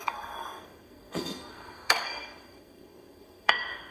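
Kitchen tableware clatter: a metal spoon clinking and scraping against glass mixing bowls, and a plate set down on the counter. It comes as several sharp clinks about a second apart, the last near the end ringing briefly like glass.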